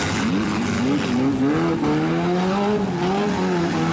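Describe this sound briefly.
Four-cylinder demolition-derby cars revving hard, their engine notes rising and falling as they push and ram one another. Sharp knocks from the collisions come now and then, and tyres spin in the mud.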